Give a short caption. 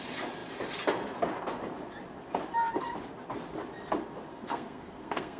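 Railroad cars rolling along the track: a steady rushing rattle with frequent clicks and clanks from the wheels and couplings.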